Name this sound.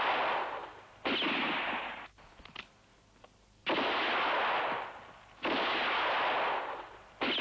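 gunshot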